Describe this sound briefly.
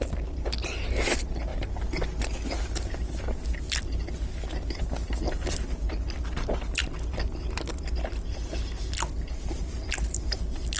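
Close-miked biting into and chewing a stacked double slice of pizza.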